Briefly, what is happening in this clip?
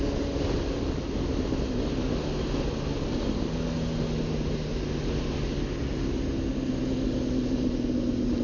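Honda CBR1000RR inline-four running at highway speed through a HotBodies undertail exhaust, heard from a helmet-mounted camera under heavy wind rush.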